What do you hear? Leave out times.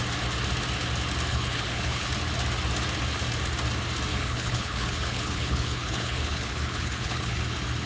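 N scale model passenger train running on the layout: a steady whir of the Kato-mechanism E8 locomotives' motors and the cars' wheels rolling on the track, over a low hum, with a faint high whine later on.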